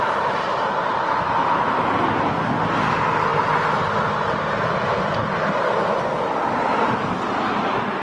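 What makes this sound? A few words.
jet engine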